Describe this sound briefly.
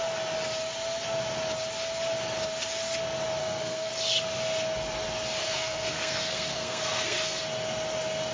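Vacuum cleaner running with a steady high whine over a rush of suction air that surges again and again.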